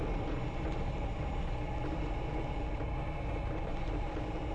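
Single-engine light aircraft's piston engine running at low power while the plane taxis over grass, heard from inside the cabin: a steady drone with a constant tone over a heavy low rumble.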